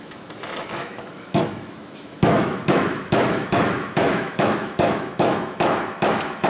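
Steel claw hammer driving metal fasteners into a plywood sheet: a few light taps, a single blow, then a steady run of about a dozen hard blows, roughly two and a half a second.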